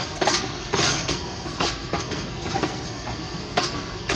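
Freight train cars rolling past with irregular clicks of wheels over the rail joints over a steady low rumble, heard from inside a car.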